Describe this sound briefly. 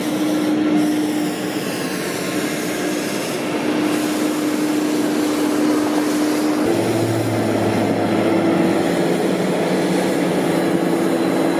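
Holder sidewalk tractor running with its front rotary broom sweeping grit off the sidewalk. The engine holds a steady tone over the hiss and scrape of the brush.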